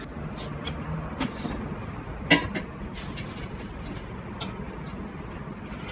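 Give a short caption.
Handling noises of a plate and a plastic air fryer basket on a countertop.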